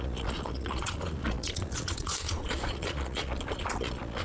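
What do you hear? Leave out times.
Close-miked eating sounds of a man chewing rice and pork curry.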